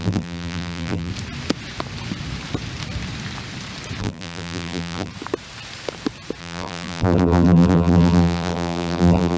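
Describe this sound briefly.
Heavy rain falling on forest foliage, with many close drops striking.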